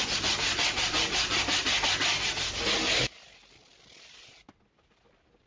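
Detailing brush scrubbing a leather door panel with leather cleaner in quick, even back-and-forth strokes, stopping suddenly about three seconds in. After that, near silence with one small click.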